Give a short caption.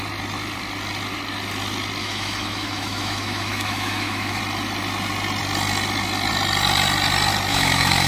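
Swaraj 744 XM tractor's three-cylinder diesel engine running steadily under load as it hauls a fully loaded trolley along a dirt track.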